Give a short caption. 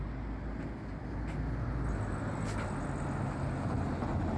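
Road traffic noise: a steady low rumble.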